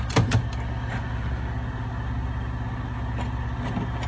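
Kenworth T660 semi truck's engine idling with a steady low hum, heard inside the sleeper cab. A brief knock about half a second in.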